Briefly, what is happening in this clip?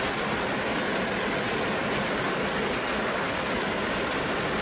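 Interior noise of a Pontiac Grand Prix GTP's supercharged 3800 V6 with aftermarket Speed Daddy headers on a highway run at about 85–90 mph: a steady mix of engine, wind and road noise as the revs ease down from about 4,000 to 2,500 rpm.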